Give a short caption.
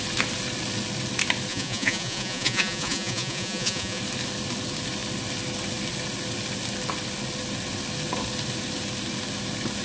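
Eggplant, red onion and cherry tomatoes with tomato paste sizzling in oil in a frying pan: a steady sizzle with scattered sharp pops and a faint steady hum underneath.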